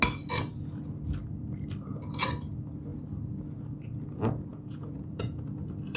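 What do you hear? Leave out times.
Metal spoon and fork clinking and scraping against a plate as rice and squid adobo are scooped up, about five sharp clinks.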